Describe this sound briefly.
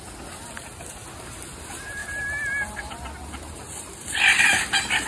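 A flock of chickens clucking as they forage and peck at bread, with a rooster crowing.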